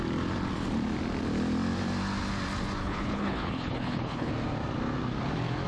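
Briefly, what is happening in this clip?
Big single-cylinder four-stroke motorcycle engine being ridden, its revs rising and falling over and over.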